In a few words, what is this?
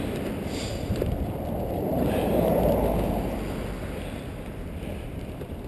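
bicycle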